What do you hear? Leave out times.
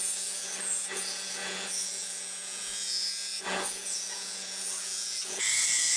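Steel knife blade ground against a spinning grinding wheel: a high, hissing scrape over the steady hum of the wheel's motor.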